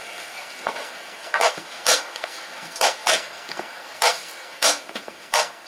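Wooden chess pieces being set down hard on the board and the chess clock's buttons being pressed during a fast blitz exchange: seven sharp knocks in quick, uneven succession.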